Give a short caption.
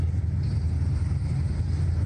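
A string of hot rods and muscle cars driving past one at a time: a vintage black hot rod sedan, a lowered red Chevrolet C10 pickup.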